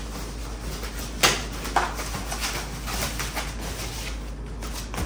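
Packaging being handled: soft rustling of the wrap, with a sharp click at the start and another about a second in.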